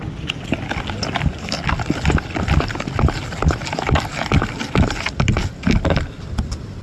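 Wooden spoon stirring marinade in a plastic bowl, knocking and scraping against the bowl's sides in a quick, irregular run of clacks.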